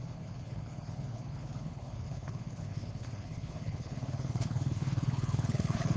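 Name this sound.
vehicle engine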